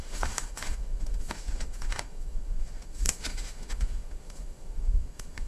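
Close-up paper and sticker handling: scattered crinkles, light rustles and small clicks and taps as a piece is peeled and pressed onto a diary page.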